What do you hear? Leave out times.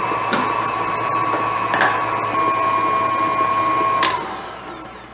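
KitchenAid Artisan tilt-head stand mixer running steadily, its wire whisk beating cake batter.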